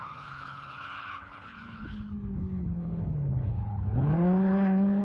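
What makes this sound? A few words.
race car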